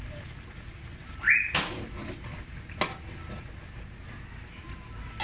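Spoon scraping and knocking against a metal cooking pot while stirring: a short scrape then a sharp knock about one and a half seconds in, and two lighter knocks later.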